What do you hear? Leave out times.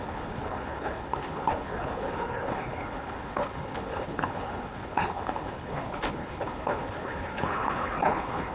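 Tennis rackets striking the ball during a rally.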